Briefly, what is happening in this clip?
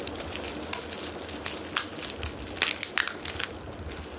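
Clear plastic packaging crinkling and crackling as packets of plastic table covers are handled and turned over, in irregular bursts with a couple of louder crunches.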